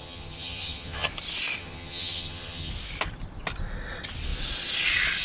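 Super Clean aerosol foam degreaser spraying from its can onto a trailer wheel rim in a steady hiss. The spray stops briefly about three seconds in, then starts again.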